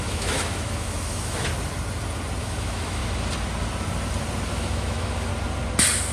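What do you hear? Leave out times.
Heavy diesel engine of road-building machinery running steadily, with a few sharp metallic clanks.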